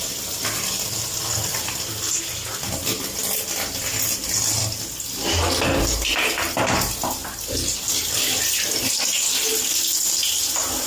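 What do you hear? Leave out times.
Water running and splashing onto a wet floor as a metal mesh cooker-hood grease filter is rinsed under it, washing off degreaser foam. There are a few dull knocks along the way.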